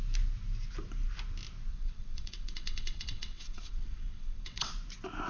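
Hand tools and parts being handled during work on a three-wheeler: scattered clicks and knocks, a quick run of about a dozen even clicks about two and a half seconds in, and a sharp click near the end.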